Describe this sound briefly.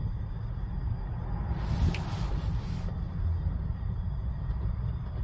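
Steady low rumble.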